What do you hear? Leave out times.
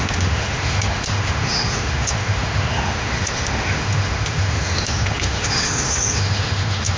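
Irregular sharp snaps and clicks of coffee cherries being plucked by hand from the bushes, with leaves brushing, and faint bird chirps in the background.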